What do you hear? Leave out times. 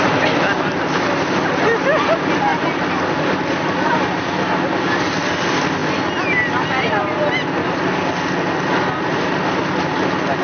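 Passenger ferry's engine running with a steady drone, mixed with wind on the microphone and water rushing past the hull, under the chatter of passengers on deck.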